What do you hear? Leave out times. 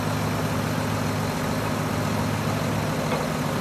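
Heavy diesel engines idling steadily, from a John Deere tractor and a concrete mixer truck standing side by side.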